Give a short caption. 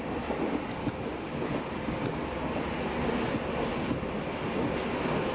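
Berlin U-Bahn F-series train running at steady speed through a tunnel, heard from inside the carriage: continuous wheel and rail noise with a low steady hum and some rhythmic clatter over the track.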